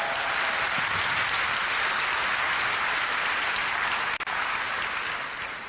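Audience applauding, a steady spread of clapping that tapers off near the end.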